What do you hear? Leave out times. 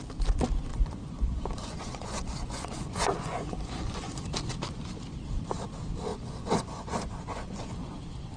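Chopping on a wooden board.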